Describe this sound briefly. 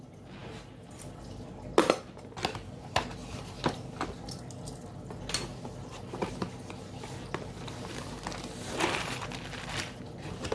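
Zip-lock plastic bags of small metal kit parts being handled and set down on a desk mat: plastic crinkling and rustling, with scattered sharp clicks and light clinks of loose nuts, bolts and plates.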